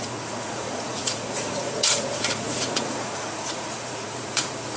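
Plastic Nano Habitat raceway pieces clicking and knocking as they are handled and clipped together. There are a few sharp clicks, the loudest about two seconds in and a quick cluster near the end, over a steady low hum.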